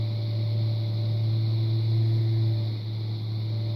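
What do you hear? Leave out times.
Electric potter's wheel motor running with a steady low hum.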